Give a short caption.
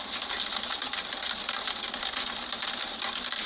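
Steady rain falling on a window pane: a dense, continuous run of small drop ticks over an even hiss.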